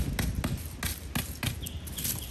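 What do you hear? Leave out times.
Wood and charcoal fire crackling.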